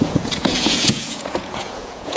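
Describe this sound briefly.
Plastic packaging rustling and crinkling as a bagged item is handled in a cardboard box, with a few light knocks.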